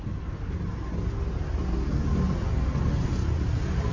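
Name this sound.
scissors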